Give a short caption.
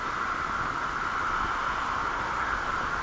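Steady hiss of bicycle riding noise, muffled by the camera's waterproof case.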